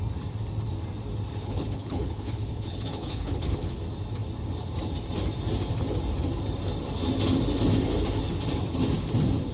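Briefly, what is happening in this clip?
Rajdhani Express passenger coach running on the line, heard from on board.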